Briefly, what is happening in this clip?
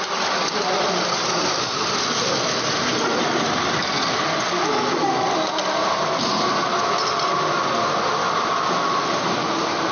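Battery-powered Plarail toy trains running on plastic track, a steady mechanical hum and rattle, with faint voices of people in the hall behind.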